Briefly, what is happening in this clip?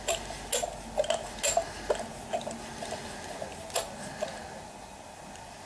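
Light clicks and taps of small plastic and metal parts being handled and a hex driver working a screw on an RC truck's steering arm.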